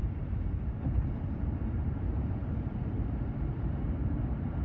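Steady low rumble of road and wind noise inside a moving car, with no voices over it.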